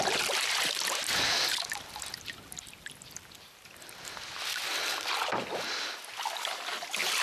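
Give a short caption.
A small boat being manoeuvred in to moor by the bank: irregular bursts of water sloshing and swishing.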